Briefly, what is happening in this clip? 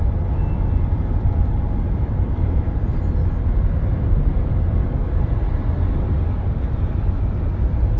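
Steady low rumble of road and engine noise inside a bus travelling along a motorway, recorded on a phone.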